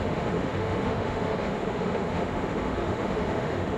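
Handheld propane torch burning with a steady, even hiss, its gas turned up high.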